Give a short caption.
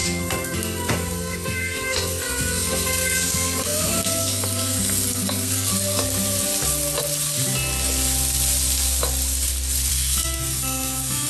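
Red onions and green bell peppers sizzling as they are stir-fried in hot oil in a stainless steel wok. A wooden spatula scrapes and clicks against the metal as it tosses them.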